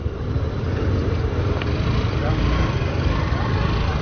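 Scooter engine running close by, a low steady rumble.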